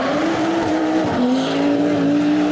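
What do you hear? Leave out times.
Rally cars, among them a Porsche 911 and a Lancia Delta Integrale, driven hard in turn on stage.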